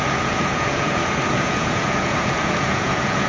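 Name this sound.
heat gun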